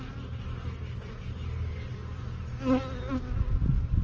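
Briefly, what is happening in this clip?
Honeybee colony buzzing steadily from an opened hive.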